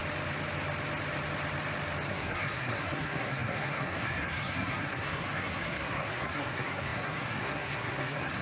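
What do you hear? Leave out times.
Scania truck's diesel engine idling steadily.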